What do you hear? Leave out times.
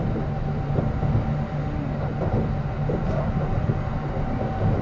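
Kintetsu 9820 series electric train heard from inside the car while running between stations: a steady rumble of wheels on rail under a held tone that shifts pitch a couple of times.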